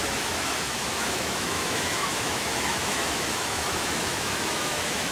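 Steady, loud rushing noise with no clear tones, heaviest and most uneven in the low end.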